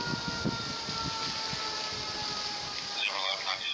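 Emergency siren heard from a distance, a steady wail that sinks slowly in pitch, over a low rumble of background noise.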